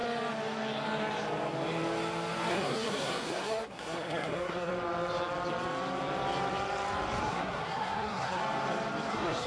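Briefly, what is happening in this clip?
A field of USRA Tuner class four-cylinder compact race cars running on a dirt oval, several engines revving and easing off at once so their pitches rise and fall over one another.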